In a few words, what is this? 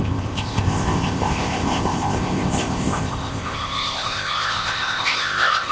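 geese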